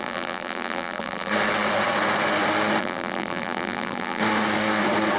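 42V cordless electric mini chainsaw running at a steady whine as it cuts a thin branch, switched on for about six seconds and then stopping abruptly.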